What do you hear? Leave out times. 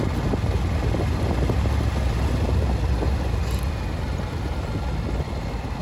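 A road vehicle driving along, heard from on board.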